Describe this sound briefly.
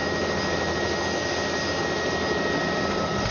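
Helicopter engine and rotor running on the ground, heard from inside the cabin: rotor chop under a steady high whine.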